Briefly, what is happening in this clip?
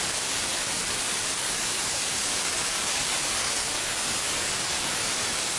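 Steady loud hiss of FM static from an RTL-SDR dongle's FM demodulator tuned across the 98 MHz broadcast band, with no station audio coming through, the receive fault the owner is asking about.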